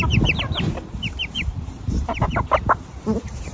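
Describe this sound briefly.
A flock of chickens calling: quick runs of short high peeps, with lower clucks mixed in and scattered low thumps.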